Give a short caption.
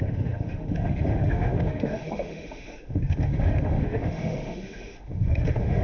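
A diver's breathing heard underwater.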